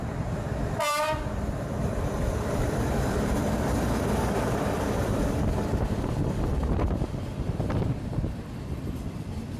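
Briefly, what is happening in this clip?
Diesel freight train passing close by.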